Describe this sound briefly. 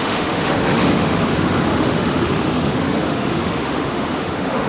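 Sea water rushing and splashing as a pod of orcas surfaces.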